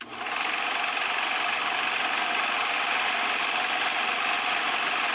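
Film projector running: a steady, fast mechanical clatter that starts suddenly, with a single click soon after it starts.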